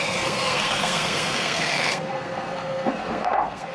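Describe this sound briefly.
Combination woodworking machine's jointer running with a steady motor hum, a rough board fed over the spinning cutterhead in repeated passes, each pass a loud rushing cutting noise.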